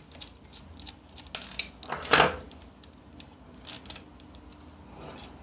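Small clicks and scrapes of a hand tool working at the solder joints of a CRT TV power-supply board while a component is being desoldered, with one sharp, much louder snap about two and a half seconds in.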